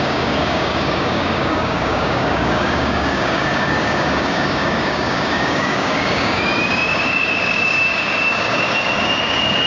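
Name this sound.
jet engine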